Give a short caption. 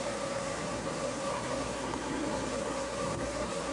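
Steady electrical mains hum, several tones at once over a hiss, on an old videotape's sound track.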